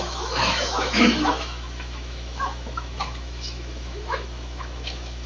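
A congregation getting to its feet: shuffling and rustling of people and seats for about two seconds, then a quiet room with a steady low hum and a few faint clicks.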